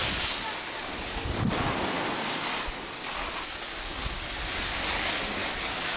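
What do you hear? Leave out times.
Skis sliding and scraping over snow, with wind buffeting the microphone; the hiss swells and fades in waves.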